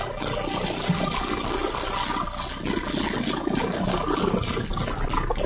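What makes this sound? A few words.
background noise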